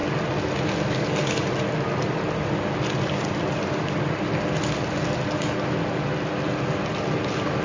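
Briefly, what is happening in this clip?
Pot of chicken afritada stew simmering in tomato sauce: a steady bubbling with scattered small pops, over a steady low hum.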